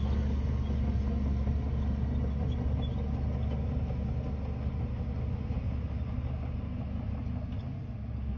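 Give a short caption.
Heavy diesel earthmoving engine running steadily under load, a low, even drone.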